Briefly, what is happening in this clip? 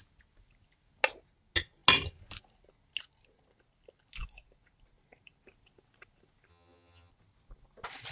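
Close-up eating sounds of a man eating borscht from a metal spoon: chewing and mouth noises in short irregular bursts.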